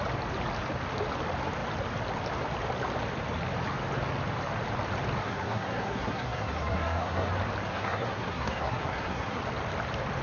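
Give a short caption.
Water of a shallow, rocky stream running over stones: a steady, even rush with no pauses.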